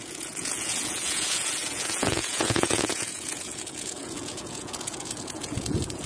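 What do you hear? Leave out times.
Dry Christmas tree burning in a metal garden incinerator.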